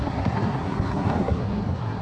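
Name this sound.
car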